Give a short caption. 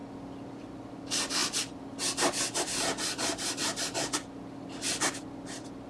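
A cloth rag scrubbing over textured canvas in bursts of quick back-and-forth rubbing.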